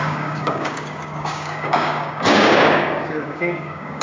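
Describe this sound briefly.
Handling and walking knocks.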